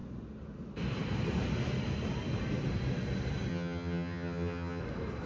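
Metro train running, its noise jumping suddenly louder about half a second in, with a faint motor whine falling gently in pitch.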